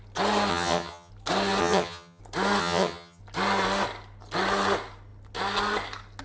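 Electric hand blender switched on and off in short bursts, about once a second, each burst a steady motor whine as the blade chops roasted pumpkin and potato chunks in stock into soup.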